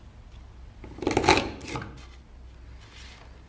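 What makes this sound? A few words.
paper punch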